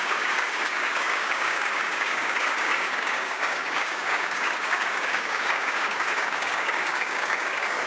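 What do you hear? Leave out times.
Audience applauding steadily, a dense, even clapping that neither swells nor fades.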